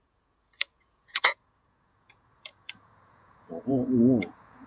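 A series of sharp metallic clicks as the air rifle's action is worked and a pellet loaded, the loudest a quick double click about one and a half seconds in. A short low hum from a person's voice comes near the end.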